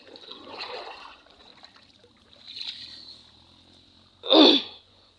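Footsteps splashing through shallow water and wet mud, soft sloshes every second or two. A short, loud voiced exclamation comes about four and a half seconds in.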